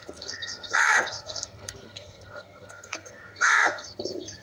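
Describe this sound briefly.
House crows calling among themselves.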